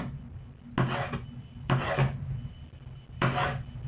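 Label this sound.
knife chopping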